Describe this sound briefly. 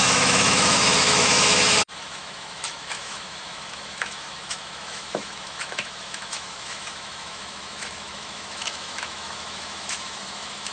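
A small engine running steadily.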